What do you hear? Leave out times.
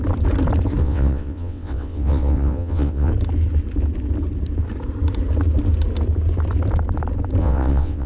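Mountain bike descending a steep, rough dirt single track: a constant low rumble of tyres and wind on the on-bike microphone, with frequent rattles and knocks from the bike jolting over roots and rocks.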